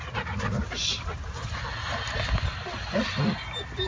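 A dog panting while it plays, with a few faint short vocal sounds about three seconds in.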